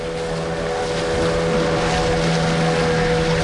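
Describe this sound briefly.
Small outrigger fishing boat's engine running steadily while the boat is under way, with water rushing past the hull and wind on the microphone.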